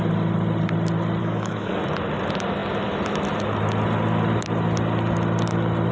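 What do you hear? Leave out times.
Honda Vario 125 scooter's single-cylinder engine running on the move, its note dropping away and coming back a few times as the throttle changes, over steady wind and road rush. Scattered sharp clicks.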